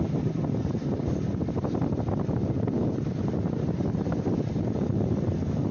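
A motor vehicle's engine running steadily while moving along a street, with wind rumbling on the microphone.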